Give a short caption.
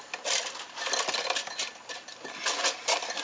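A twist-type tension rod being twisted and pushed into place under a kitchen cabinet, its wire hooks rattling against it.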